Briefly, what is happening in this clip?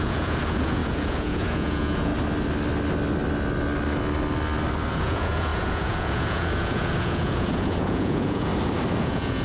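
Kawasaki Ninja 400's parallel-twin engine running at high revs under hard acceleration.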